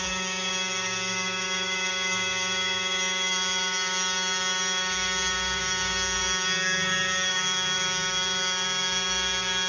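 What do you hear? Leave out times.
Small electric motor driving a 3D-printed resin gear pump, running at a steady pitch with a whine as it pumps soapy water to a miniature hydraulic cylinder lifting a 300-gram weight.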